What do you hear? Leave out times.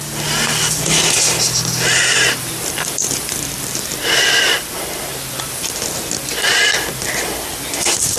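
Short scratching strokes of a marker on paper and breaths close to the microphone.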